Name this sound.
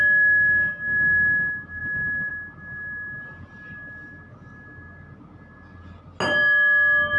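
bell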